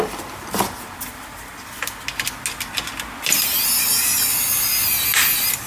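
Light clicks and taps of gloved hands handling the opened plastic chassis and parts of an HP EliteBook 8470p laptop. About halfway through a steady high-pitched sound begins, with one sharp loud click near the end.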